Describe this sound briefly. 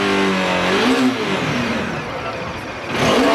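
Bajaj Dominar 400's single-cylinder engine revved from idle.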